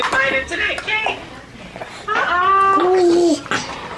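A short knock just at the start, then a high-pitched voice, a single drawn-out vocal sound held for about a second near the middle.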